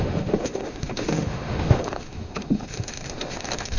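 Small scattered clicks and rustling of fishing tackle being handled in a kayak.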